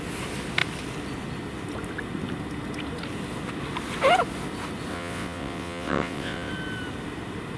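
A short pitched animal call about three and a half seconds in that bends down in pitch, over a steady background hiss, with a few faint clicks and a short steady whistled note near the end.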